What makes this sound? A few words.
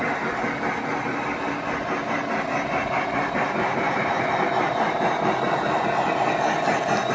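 model train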